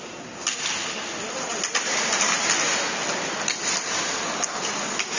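Ice hockey play after a faceoff: skate blades scraping and hissing on the ice, with several sharp clacks of sticks and puck.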